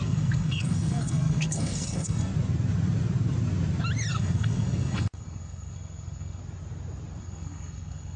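Newborn macaque giving repeated high-pitched distress cries, rising and falling wails, over a loud steady low rumble. About five and a half seconds in, the sound cuts off abruptly to a quieter low hum with faint chirps.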